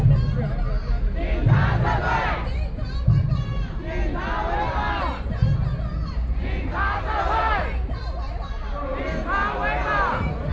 中正區梅花里, Taipei City - occupied
Student activism, Walking through the site in protest, People and students occupied the Executive Yuan